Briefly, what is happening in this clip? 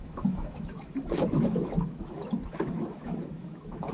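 Small waves slapping irregularly against the aluminium hull of a drifting boat.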